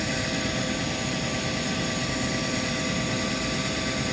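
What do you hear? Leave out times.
Electric fan running steadily, forcing air into a cinderblock charcoal furnace: an even rush of air through the burning charcoal with a faint steady motor whine.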